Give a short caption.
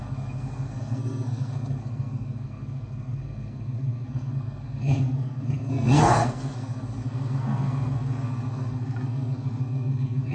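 1971 Chevrolet C10 pickup's engine running at low speed as the truck moves slowly over gravel.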